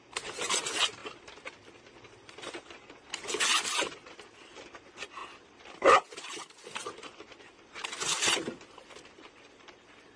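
Garden hose spray nozzle squirting water in three short hissing bursts, each about a second long and a few seconds apart, with one short sharp sound about five and a half seconds in.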